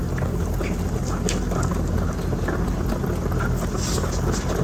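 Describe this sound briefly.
Two rabbits chewing and nibbling hay close to the microphone: a quick, uneven run of crisp little crunches and rustles over a steady low hum.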